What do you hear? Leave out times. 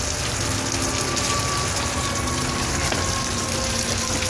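A large burger patty sizzling steadily on a hot Blackstone flat-top griddle.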